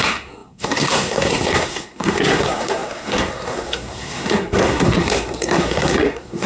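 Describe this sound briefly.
Cardboard shipping box being scraped and cut at by hand: irregular scratching, rasping strokes on the cardboard.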